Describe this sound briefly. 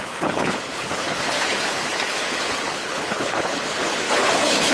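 Freight cars rolling past at close range: a continuous rumble and rattle of steel wheels on rail.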